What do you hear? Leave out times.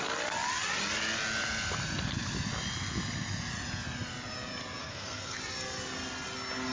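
Electric motor and propeller of a ParkZone T-28 RC model plane whining overhead.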